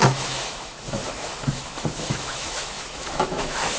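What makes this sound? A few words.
communion vessels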